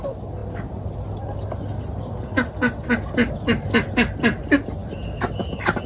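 Domestic duck quacking: a quick run of about nine quacks at around four a second, then a few scattered quacks.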